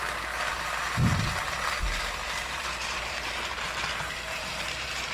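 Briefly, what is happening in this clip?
Motorised Thomas & Friends TrackMaster toy locomotive running on plastic track while pulling a train of trucks: a steady whirring clatter of its small motor and gears.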